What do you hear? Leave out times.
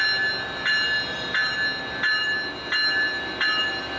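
Amtrak Siemens Charger diesel-electric locomotive pulling a passenger train out of a station.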